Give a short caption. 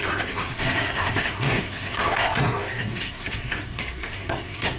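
Shaving brush working lather over the cheeks and chin.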